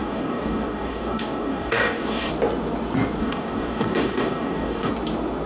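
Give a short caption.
Light clicks and scrapes of a wooden spatula packing cookie dough into the tube of a cookie press.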